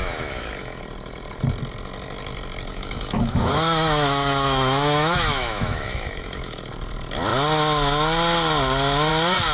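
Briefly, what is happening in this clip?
Echo CS-271T two-stroke top-handle chainsaw idling.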